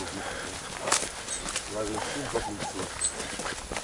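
Low, indistinct talking, with footsteps and a few sharp snaps of twigs while walking through dry brush.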